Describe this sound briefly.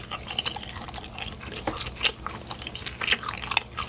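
Close-miked eating: teeth biting and tearing meat off an oven-roasted turkey leg and chewing it, a dense run of small clicks and crackles. A steady low hum runs underneath.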